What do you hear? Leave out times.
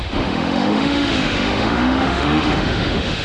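Dirt bike engine being ridden through the gears, its pitch rising and falling with throttle and shifts, over a low rush of wind.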